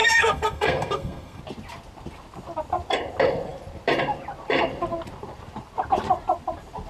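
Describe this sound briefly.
A flock of white chickens clucking, a run of short calls overlapping one another.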